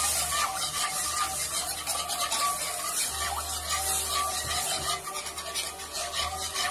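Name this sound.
cooking sauce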